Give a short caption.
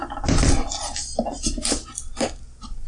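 Hands cutting and handling taped plastic packaging for miniatures.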